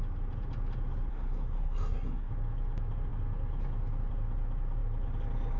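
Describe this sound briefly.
Diesel semi truck engine running, heard from inside the cab as it drives slowly over gravel and a dirt field lane.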